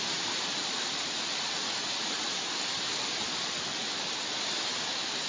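Swollen Godavari river in flood, its fast brown water rushing and churning in a steady, unbroken wash of water noise.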